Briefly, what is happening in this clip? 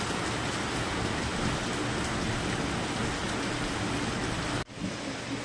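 Steady rain falling on muddy, waterlogged ground and trees, an even hiss.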